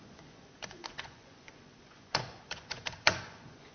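Computer keyboard keys tapped in irregular clusters of sharp clicks, a few faint ones about a second in and several louder ones in the second half.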